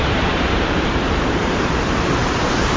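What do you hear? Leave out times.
Steady roar of river water pouring over the Lechfall, a weir-waterfall on the Lech.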